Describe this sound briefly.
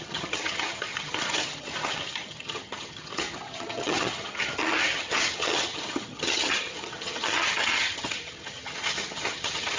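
Plastic packaging and bags crinkling and rustling as wrapped items are pulled out of a parcel by hand.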